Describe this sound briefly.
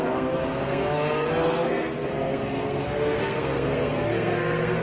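A pack of racing motorcycles running hard through a curve, a mix of two-stroke GP bikes and 400 cc four-strokes, many engines sounding at once, their pitches climbing and falling as the riders open the throttle and change gear.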